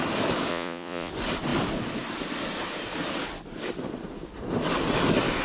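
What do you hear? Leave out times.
Snowboard sliding and carving down a steep snow slope: the board scrapes and hisses over the snow while wind rushes over the camera's microphone.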